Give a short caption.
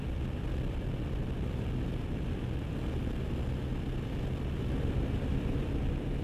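Engine of a Yamaha 125 cc single-cylinder motorcycle running hard at speed, heard from on board with wind and road rush.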